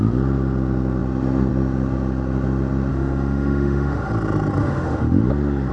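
Arctic Cat F1100 Turbo snowmobile's four-stroke twin-cylinder engine, heard from the rider's seat, running at a steady pitch. About four seconds in it comes off the throttle, gives one short rev up and back down, then settles lower as the sled slows.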